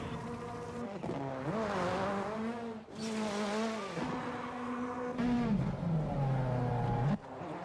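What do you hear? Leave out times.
Ford Fiesta rally car's turbocharged four-cylinder engine revving hard. Its pitch climbs and drops again and again through gear changes and throttle lifts, with tyre squeal as the car drifts. The sound changes abruptly at several edit cuts.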